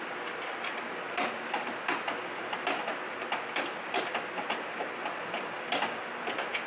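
Screwdriver working a small screw into a graphics card's mounting bracket in a PC case: irregular sharp metal clicks and ticks, the loudest about one, two and a half and five and a half seconds in.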